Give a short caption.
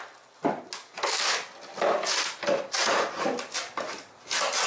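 A mallet strikes a steel froe set in a western red cedar block.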